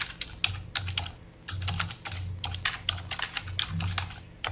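Typing on a computer keyboard: a run of quick, uneven key clicks.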